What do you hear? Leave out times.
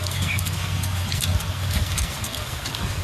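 Small birds chirping now and then over a steady low hum, with scattered faint clicks that may be a horse's hooves on sand.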